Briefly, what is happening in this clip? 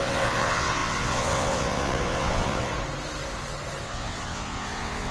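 Road traffic passing on wet pavement, with tyres hissing.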